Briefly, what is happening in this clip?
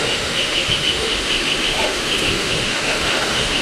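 Insects chirping: a steady run of short, high, rapidly repeated chirps over a faint even hiss.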